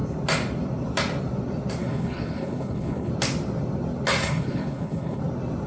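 Six or seven light, sharp clicks scattered irregularly as a handbag and its metal hardware are handled, the loudest about four seconds in, over a steady low hum.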